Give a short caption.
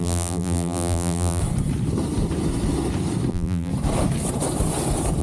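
Wind buffeting the microphone: a dense, gusting low rumble with no steady tone.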